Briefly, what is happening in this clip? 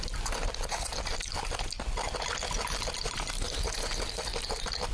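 Loud, close-up eating sounds, chewing and mouth noises with many sharp clicks and crunches.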